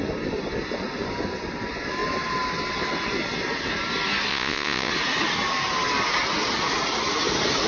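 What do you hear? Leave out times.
Off-road vehicles crawling slowly up sandstone slickrock: the 2012 Jeep Wrangler Rubicon's V6 and a Nissan Xterra running at low speed, with steady engine and tyre noise and a faint wavering whine.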